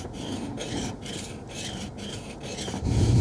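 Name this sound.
sharpening stone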